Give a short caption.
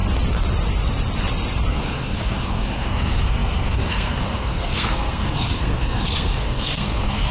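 Crickets trilling: one continuous high-pitched trill over a low background rumble.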